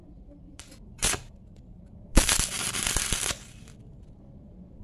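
Stick-welding arc crackling in short bursts as a coated electrode tacks a square steel tube joint. There is a brief crackle about a second in, a louder crackling burst of about a second in the middle, and the arc catches again near the end.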